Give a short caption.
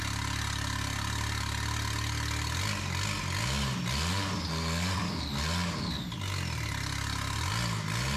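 Freshly installed Audi TT Cup 2.0 TFSI turbocharged four-cylinder race engine starting.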